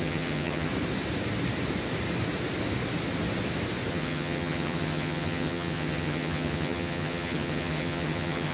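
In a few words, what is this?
waterfall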